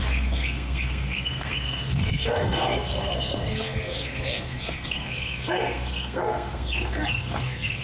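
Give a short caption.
Songbirds chirping and trilling over and over in the background, with scattered footsteps and shuffling on grass and dirt.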